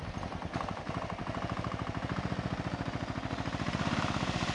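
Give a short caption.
Kawasaki KLR650's single-cylinder four-stroke engine running with a rapid, even train of exhaust pulses.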